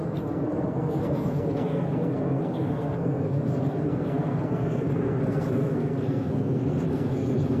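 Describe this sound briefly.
Steady engine hum of a motor vehicle running, swelling slightly and easing off again.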